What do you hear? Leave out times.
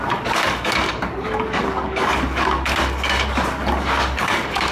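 Foot-operated weaving looms clattering.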